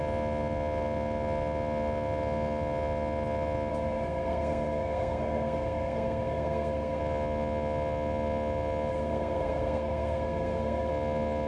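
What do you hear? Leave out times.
An Airbus A320's IAE V2500 turbofan engines heard from inside the cabin over the wing, running steadily in the climb: a loud, even whine of several held tones over a low rumble.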